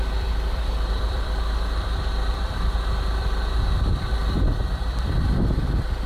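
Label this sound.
truck engine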